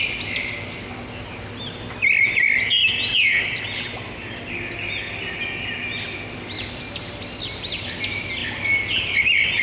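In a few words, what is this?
bird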